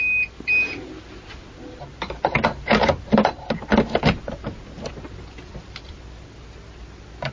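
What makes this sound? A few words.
battery backup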